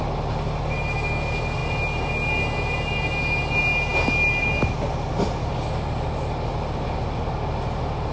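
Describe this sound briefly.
Diesel engine of an SMRT MAN A95 double-decker bus heard from inside the cabin.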